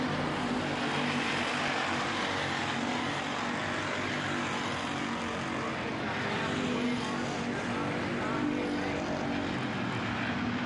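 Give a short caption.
A field of dirt-track stock cars racing around the oval, their engines running loud and continuous as the pack laps.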